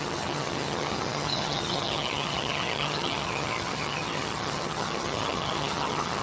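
Steady outdoor background hiss, with a faint series of high chirps from about one and a half to four and a half seconds in.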